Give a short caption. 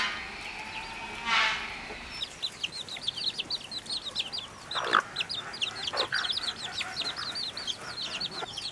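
Domestic hens clucking now and then, with a long run of rapid, high chirping from small birds.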